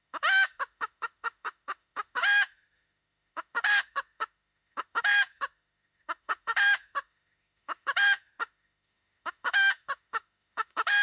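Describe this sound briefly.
Junglefowl hen calling.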